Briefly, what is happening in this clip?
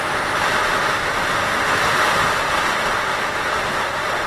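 Wind rushing over a motorcycle-mounted camera's microphone at road speed, a steady hiss with no engine note standing out.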